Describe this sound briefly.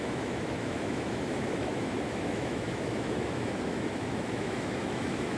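Loud, steady rush of muddy floodwater pouring over a low dam's crest and across a submerged concrete causeway, the river in full flood.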